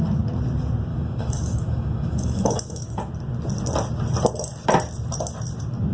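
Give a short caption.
Kittens playing with small toys.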